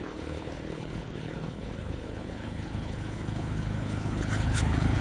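A motor vehicle's engine running steadily, getting louder over the last couple of seconds.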